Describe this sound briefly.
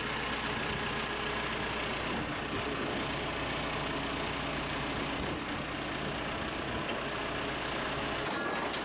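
JLG telehandler's diesel engine running steadily.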